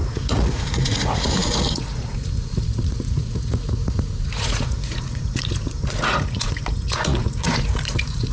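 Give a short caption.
Tea bags and cheesecloth being worked with a spoon in brown tea dye in an enamel pot: liquid sloshing and dripping.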